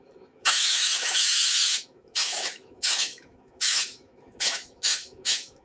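Aerosol nonstick baking spray hissing from the can onto a round cake pan: one long spray of about a second and a half, then six short bursts.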